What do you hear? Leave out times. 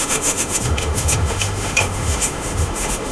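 Toothbrush scrubbing carbon buildup off the inside of a Subaru EJ engine's throttle body bore and throttle plate: quick, repeated bristle strokes on metal.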